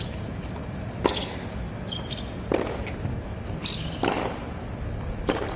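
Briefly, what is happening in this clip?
Tennis rally on a hard court.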